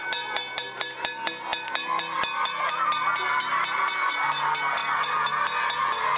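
Hand-held metal gong plate, a school bell, struck rapidly with a stick: an even run of ringing clangs about five a second, the continuous ringing that lets school out. A noisy wash grows under the ringing from about two seconds in.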